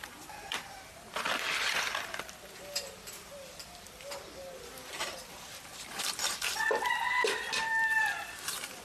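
A rooster crowing once, a drawn-out call that holds steady and drops at the end, about six and a half seconds in. Around it come sharp knocks and clicks of raw chicken being cut against a boti, a curved blade fixed upright in a wooden base.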